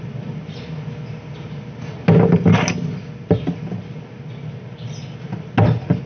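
Sharp knocks and clatters of small tools being handled on a workbench: a quick cluster about two seconds in, a single knock a second later and a double knock near the end, over a steady low hum.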